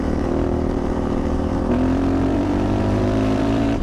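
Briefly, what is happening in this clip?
2019 Yamaha Raptor 700R's single-cylinder four-stroke engine running under way, heard from the handlebars. The engine pitch drops and climbs again as gears are shifted.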